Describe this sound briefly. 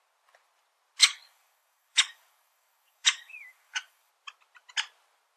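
Great spotted woodpecker giving a series of single sharp, short 'kik' calls, irregularly spaced and sometimes in quick pairs, with a few faint slurred notes between them.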